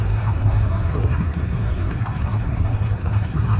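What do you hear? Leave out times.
Water trickling and lapping against a kayak's hull on a calm river, over a steady low hum, with a few small knocks.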